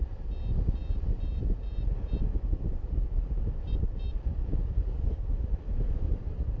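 Wind buffeting the microphone of a paraglider in flight, a heavy gusting rumble. Over it a variometer beeps: a run of five short high beeps about half a second in, then two more about three and a half seconds in, its climb tone marking rising air.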